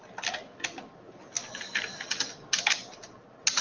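Computer keyboard keystrokes: about a dozen sharp clicks in short irregular runs with pauses between them.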